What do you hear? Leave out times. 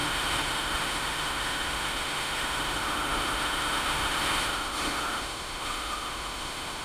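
Skis hissing and scraping over packed snow during a downhill run.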